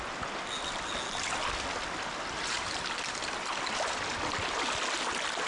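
Shallow stream water running and burbling steadily around wading legs, with several brief splashes as a hooked brook trout is brought to the net.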